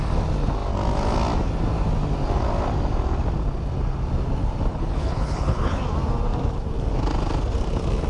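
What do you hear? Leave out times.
Motorcycle engine accelerating hard.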